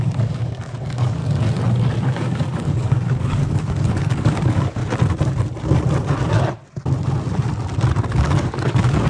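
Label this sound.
log splitter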